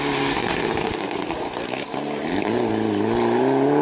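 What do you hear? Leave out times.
Rally car engine at full throttle.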